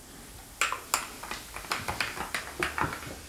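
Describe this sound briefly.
Kitchen clatter.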